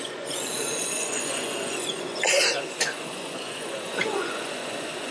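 Background noise of a crowded exhibition hall: a steady low murmur with faint high tones, a short sharp noise about two seconds in, and the background suddenly louder near the end.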